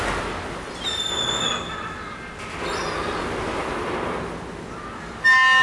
Cais Gás, Lisboa, Portugal - Creaking pontoon
Ferry pontoon creaking with the waves on the Tagus river. Recorded with Zoom H5 and the standard XYH-5 stereo head (XY 90° configuration).